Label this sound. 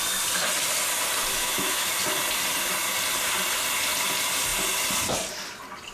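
kitchen faucet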